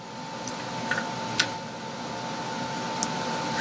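Plastic cap of a Schneider Viz ballpoint stick pen snapped on and off close to the microphone: a few faint, short clicks, the clearest about one and a half seconds in.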